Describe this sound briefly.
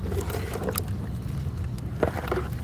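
Plastic TV chassis and circuit board being handled, knocking and scraping in a few short clatters, over a steady low rumble.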